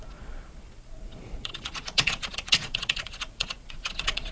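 Typing on a computer keyboard: a quick run of keystrokes that starts about one and a half seconds in.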